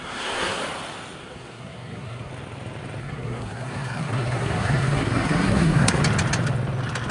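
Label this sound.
passing traffic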